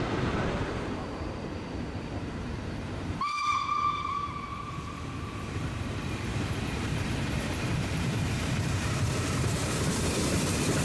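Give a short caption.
A train rumbling and clattering past on the rails.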